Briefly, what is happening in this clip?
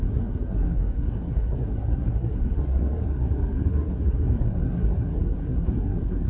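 Steady low rumble of a car driving on a snow-packed road, engine and tyre noise heard from inside the cabin.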